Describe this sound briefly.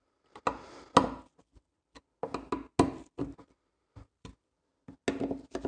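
Hand screwdriver driving the new screws into a plastic lawnmower carburettor: a run of irregular clicks and knocks as the tool turns and bumps against the screw heads and carburettor body.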